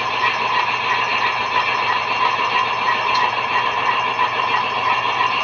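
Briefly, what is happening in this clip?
QSI Titan-A sound decoder in a model locomotive playing a recorded ALCO 244 diesel engine idling steadily through the model's two small speakers.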